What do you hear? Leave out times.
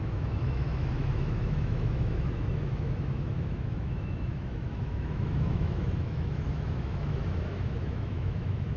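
City street traffic heard from the open top deck of a double-decker bus: a steady rumble of engines.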